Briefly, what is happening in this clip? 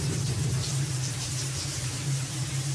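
Water running steadily from a tap or shower in a small tiled bathroom, with a steady low hum underneath.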